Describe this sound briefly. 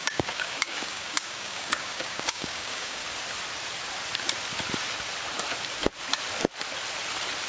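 Rain falling on a shallow river's surface: a steady hiss with many scattered sharp drop ticks.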